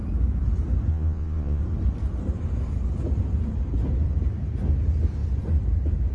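Freight cars rolling past: a steady low rumble of steel wheels on rail with scattered light clicks. A diesel locomotive's engine note fades out in the first moment.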